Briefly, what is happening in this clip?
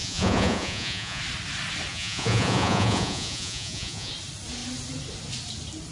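Garden hose spray nozzle spraying water onto a horse's wet coat: a steady hiss of spray with splashing.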